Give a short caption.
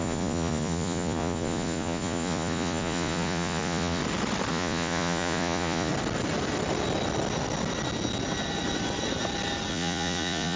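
CH-47 Chinook helicopter running on the ground, its tandem rotors and turbine engines a loud, steady wash of noise.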